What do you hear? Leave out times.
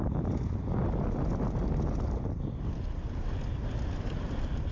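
Downhill mountain bike ridden fast over a dirt trail: loud wind buffeting on the microphone, tyres rolling on dirt, and frequent short knocks and rattles from the bike over bumps.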